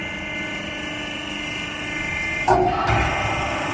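Hydraulic power unit of a gas batch deep fryer running with a steady motor whine as it drives the discharge (unloading) of the fryer; the whine briefly gets louder and shifts about three seconds in.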